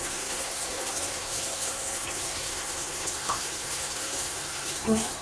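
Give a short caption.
Bathroom sink tap running steadily into the basin.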